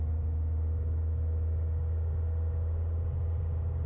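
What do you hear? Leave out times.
A road vehicle's engine runs steadily under load, its note rising and falling with the revs on a mountain road.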